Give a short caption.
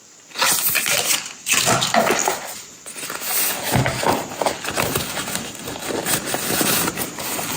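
Close, quiet crinkling and rustling of packaging as small plastic sample sachets and a cotton drawstring pouch are handled.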